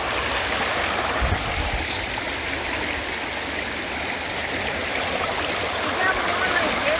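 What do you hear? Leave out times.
River water rushing steadily over rocks in shallow rapids.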